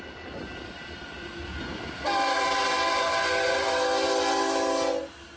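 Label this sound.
train horn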